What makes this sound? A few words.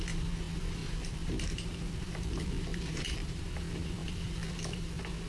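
screwdriver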